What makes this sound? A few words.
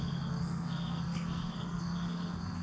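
cricket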